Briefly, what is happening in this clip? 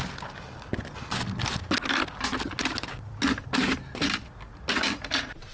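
Cardboard shipping boxes being handled and torn open, with rustling and a string of sharp knocks and thunks as the heavy lithium batteries are lifted out and set down on gravel.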